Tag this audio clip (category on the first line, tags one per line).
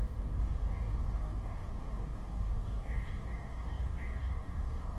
Soundscapes > Nature
alice-holt-forest
meadow
field-recording
nature
raspberry-pi
natural-soundscape
soundscape
phenological-recording